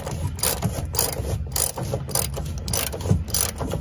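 Socket ratchet clicking in a steady run, about three clicks a second, as it turns a 15 mm fuel-tank strap bolt on an extension to back it out.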